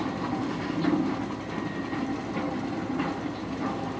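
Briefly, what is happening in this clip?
CH-47 Chinook tandem-rotor helicopter in flight: its engines and rotors make a steady low drone that swells and eases slightly.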